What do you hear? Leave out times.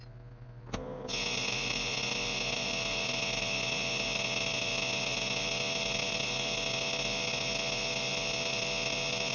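Metal lathe turning a 1045 steel shaft with an insert tool.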